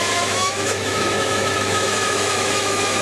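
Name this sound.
power tool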